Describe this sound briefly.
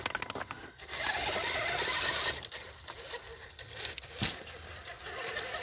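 Electric motor and gearbox of a Traxxas TRX-4 RC crawler whining, the pitch wavering with the throttle, over the clicking and scraping of its tyres on rock.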